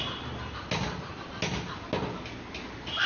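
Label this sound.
bird, knife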